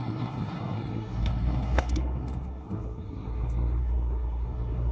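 Low, steady rumble of a car heard from inside its cabin, with a few sharp clicks about a second and a half to one and a half seconds in.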